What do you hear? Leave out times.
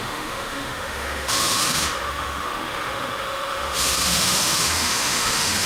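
Lely Astronaut A5 milking robot running.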